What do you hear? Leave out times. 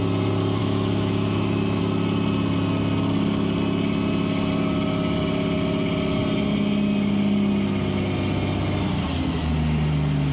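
Mack CH613 truck's diesel engine running at raised revs while the dump trailer's hydraulic hoist lifts the box.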